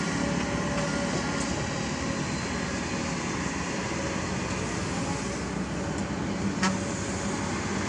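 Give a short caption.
Heavy diesel machinery running steadily: a hydraulic excavator working next to dump trucks, with a few sharp clanks scattered through.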